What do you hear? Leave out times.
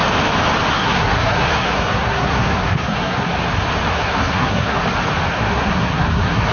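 Steady rush of storm-surge floodwater washing across a flooded quayside, with gusting wind buffeting the microphone as a low rumble.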